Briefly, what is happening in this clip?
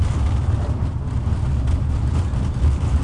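KTM-19 tram in motion, heard from inside the car: a steady low rumble of the running tram, with scattered clicks and clatter over it.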